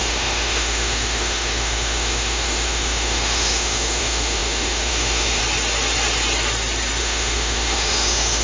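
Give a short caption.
Belt grinder running while a 52100 steel knife blade is ground on the slack belt to thin it to a convex grind.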